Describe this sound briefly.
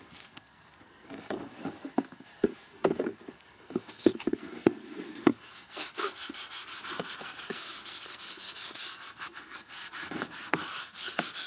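Scotch-Brite heavy duty scour pad scrubbing a wet Ninja Sizzle griddle plate in soapy water: irregular back-and-forth rubbing strokes.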